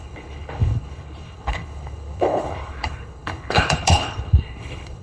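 Spoon scraping ground paste off a plastic mixer-grinder lid and into a stainless steel jar: scattered scrapes and light metal clicks, the loudest cluster about three and a half seconds in.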